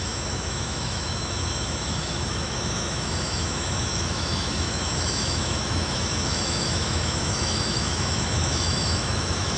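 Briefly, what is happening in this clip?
Crickets chirping.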